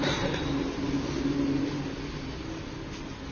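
Steady rumble of road traffic, with a brief clatter about half a second in.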